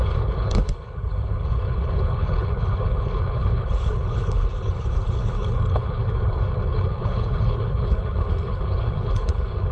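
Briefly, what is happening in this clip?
Wind buffeting the microphone of a handlebar-mounted action camera on a road bike at riding speed, a loud steady rumble with road noise from the tyres.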